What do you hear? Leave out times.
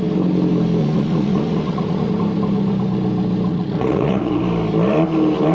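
Alfa Romeo 4C's 1.75-litre turbocharged four-cylinder cold-started, heard from behind at the exhaust.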